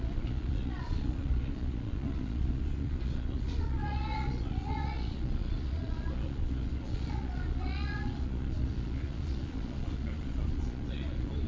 Taoyuan Airport MRT, Zhongli Dist., Taoyuan City - In the MRT compartment
In the MRT compartment, broadcast message sound, Child, Binaural recordings, Sony PCM D100+ Soundman OKM II
Zhongli District, Taoyuan City, Taiwan, 2 December 2017, 18:56